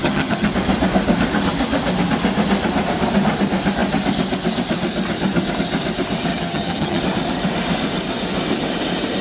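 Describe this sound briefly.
BR Standard Class 7 'Britannia' Pacific steam locomotive 70000 and its coaches rolling slowly past.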